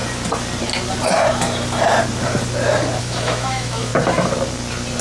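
Close, breathy noises from a person, the loudest about a second in, with a few soft clicks over a steady low hum.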